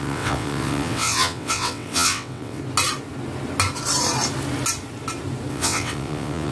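Metal spatula scraping and clacking against a wok in irregular strokes as wilted yau mak choy (Chinese lettuce) is stir-fried, with light sizzling. A steady low hum runs underneath.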